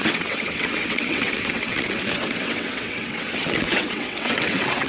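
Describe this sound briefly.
Mountain bike rolling fast over a rocky dirt trail: a continuous rough rattle of tyres, chain and frame.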